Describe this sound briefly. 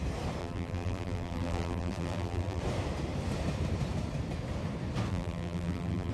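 Freight train of autorack cars rolling past at a steady speed: a continuous rumble of steel wheels on rail, with scattered clicks from the wheels and rail joints.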